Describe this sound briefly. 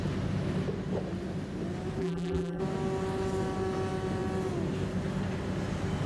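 Electric motor and propeller of a foam radio-controlled P-51 Mustang model running, over a steady low rumble.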